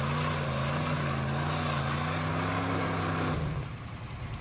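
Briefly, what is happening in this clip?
Jeep Grand Cherokee ZJ's 5.2-litre V8 pulling under load up a steep rocky climb, running at steady revs that rise and fall slightly.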